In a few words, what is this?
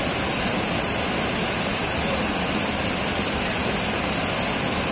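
river rapids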